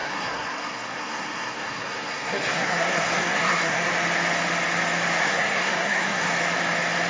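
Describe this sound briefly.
Toronto Rocket subway train moving slowly through the yard's switches toward the listener.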